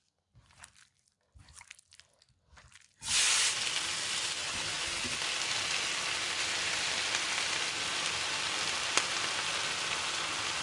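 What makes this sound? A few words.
frying food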